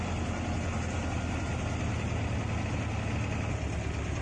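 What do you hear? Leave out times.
Tractor-driven grain thresher running steadily: the diesel tractor engine drives the threshing drum and fan while straw is fed through and blown out.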